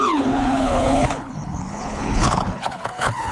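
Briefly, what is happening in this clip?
FPV quadcopter's motors whining, the pitch rising and falling with the throttle.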